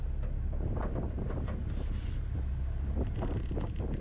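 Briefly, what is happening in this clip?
A four-wheel-drive vehicle's engine running with a steady low rumble.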